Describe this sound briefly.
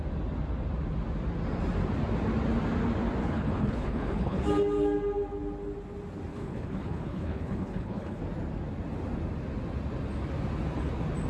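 Subway pump train (converted R17/R21/R22 reach cars with an R65 pump car) rumbling through an underground station on steel wheels and rails.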